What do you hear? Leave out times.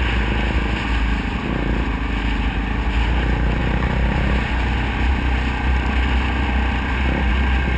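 Dirt bike engine running under way, its pitch rising and falling with the throttle a couple of times, with a steady low wind rumble on the helmet-mounted microphone.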